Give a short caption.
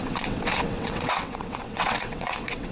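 Plastic face-turning octahedron puzzle being turned by hand in quick runs of layer turns, its pieces clicking and clacking irregularly.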